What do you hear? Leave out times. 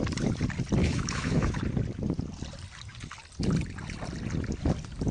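Water splashing and lapping against the side of an inflatable boat as a paddle is worked in the water, in irregular bursts, over a low wind rumble on the microphone.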